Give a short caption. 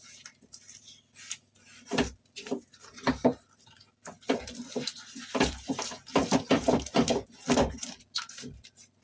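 Spatula stirring and scraping a thick mawa-and-jaggery mixture in a nonstick kadhai.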